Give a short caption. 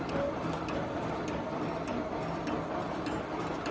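Automatic welded wire mesh roll making machine running: a steady, rapid mechanical clatter of its wire-feed and welding strokes as it welds mesh and winds it onto a roll.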